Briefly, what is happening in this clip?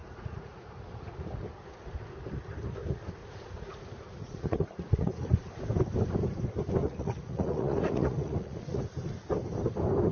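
Wind buffeting the microphone over open, choppy water.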